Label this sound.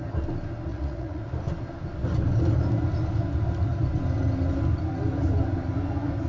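tram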